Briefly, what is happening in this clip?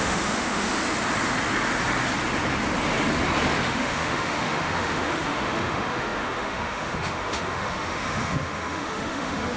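Road traffic with a Fiat Ducato ambulance driving past close by.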